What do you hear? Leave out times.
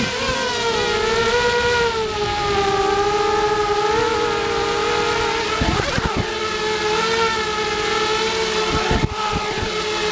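ZMR250 FPV quadcopter's four 2300 kV brushless motors and propellers whining, the pitch rising and falling with throttle. Heard from the onboard GoPro, with wind rushing on the microphone.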